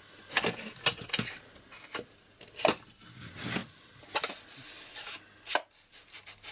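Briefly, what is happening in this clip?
Metal clicking, knocking and scraping as a string trimmer's drive shaft is slid into its tube and the gearbox head is fitted back on by hand.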